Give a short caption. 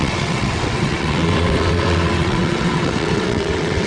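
Kubota combine harvester's engine running steadily at working speed.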